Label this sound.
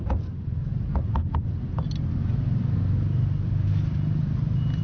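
cleaver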